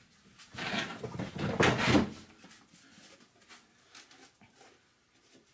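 Handling noise as a plastic jug of shock oil is fetched and opened: a scraping, rustling clatter lasting about two seconds, starting about half a second in, then a few light clicks.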